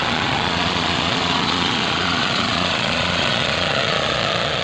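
Small engine of a portable fire pump running loudly and steadily at a constant speed during a pump test.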